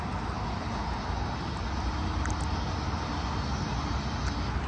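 Steady low rumble of road traffic, cars driving through a railroad grade crossing.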